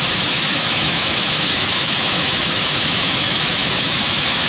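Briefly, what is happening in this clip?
Mountain stream rushing over boulders in white-water rapids: a steady, unbroken rush of water with a strong hiss.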